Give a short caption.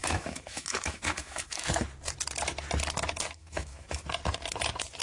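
Stiff plastic packaging crinkling and crackling as it is handled and pulled open, with irregular clicks and rustles.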